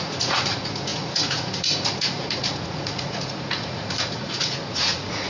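Dogs' claws clicking and scrabbling on a hardwood floor as two dogs tug at a rope toy: irregular sharp ticks, several a second, loudest about one and a half seconds in.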